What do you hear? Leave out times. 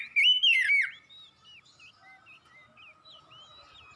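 Oriental magpie-robin singing: four loud bouts of quick, ringing whistled notes that swoop up and down.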